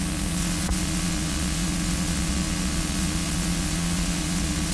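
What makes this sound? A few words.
mains hum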